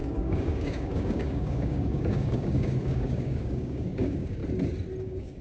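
Passenger train coaches and a trailing EMD F7 diesel locomotive rolling past at close range, with wheels clicking and rumbling over the rail joints. The sound cuts off suddenly near the end.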